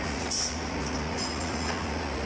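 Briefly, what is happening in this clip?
Steady running noise of an automated leaf spring production line's machinery, a constant mechanical din with a low hum, broken by several short hisses.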